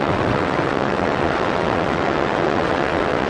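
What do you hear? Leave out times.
Steady, even rush of wind over the camera microphone, with no distinct events.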